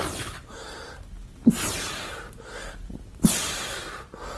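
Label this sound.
breathing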